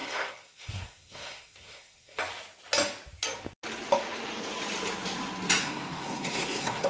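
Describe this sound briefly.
A steel spoon stirring and scraping dried red chillies, coriander seeds and fenugreek as they roast in a nonstick frying pan: repeated scrapes and clinks of metal on the pan over a light sizzle.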